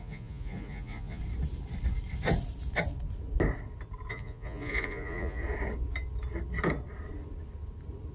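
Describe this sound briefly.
Rusty metal parts of a tap reseating tool scraping and clicking against pliers and each other as they are worked.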